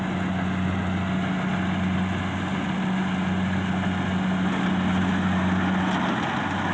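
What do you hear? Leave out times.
Kubota DC-70 rice combine harvester's diesel engine running steadily under load as it cuts and threshes rice, a loud even hum with the dense whir of the machinery.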